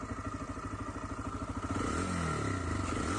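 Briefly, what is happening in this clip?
TVS Raider 125's single-cylinder engine idling.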